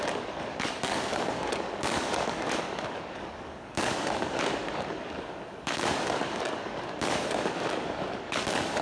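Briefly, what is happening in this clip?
Fireworks going off in quick succession.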